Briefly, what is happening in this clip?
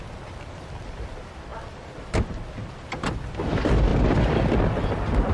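Steady rain.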